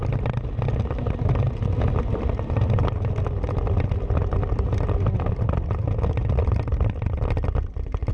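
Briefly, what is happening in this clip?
Honda Pioneer 500 side-by-side's engine running as it drives over a dirt trail, its pitch rising and falling with the throttle, with knocks and rattles from the rough ground.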